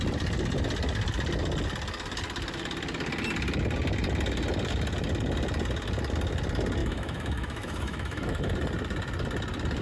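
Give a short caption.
Farm tractor's diesel engine running as it manoeuvres with a trolley hitched behind, the engine note swelling and easing.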